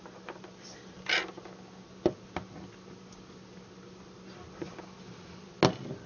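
Light clicks and taps of plastic toy horses being moved and set down on the floor: a handful of separate knocks, the loudest about five and a half seconds in, over a faint steady hum.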